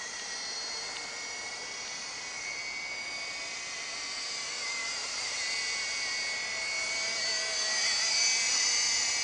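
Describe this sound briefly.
Radio-controlled model helicopter in flight.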